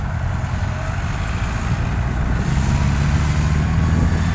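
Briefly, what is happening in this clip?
Kubota DC70 Plus combine harvester's diesel engine running steadily while the machine stands still, a low even hum.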